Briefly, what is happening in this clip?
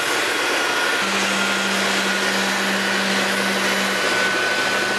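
Vacuum cleaner motor running steadily: a loud rushing hiss with a constant high whine.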